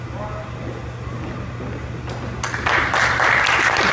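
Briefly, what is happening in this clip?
Audience applauding.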